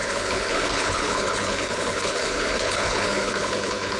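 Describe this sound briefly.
Electric hand mixer running steadily.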